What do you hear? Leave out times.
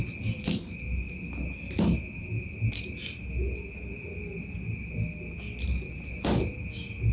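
Kitchen knife cutting and scraping through the plastic wrap of a parcel.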